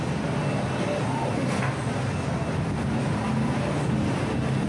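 Steady, loud mechanical hum with a low drone, mixed with faint, indistinct voices in the background.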